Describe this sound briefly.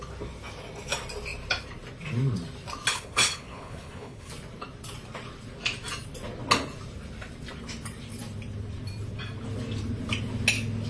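Metal spoons and forks clinking and scraping on ceramic plates as several people eat, in short, irregular clinks throughout.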